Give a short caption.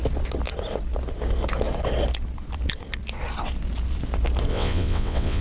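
Close-miked eating sounds: a person chewing soft cream cake, with many small mouth clicks and fingers pulling pieces off the cake, over a steady low hum.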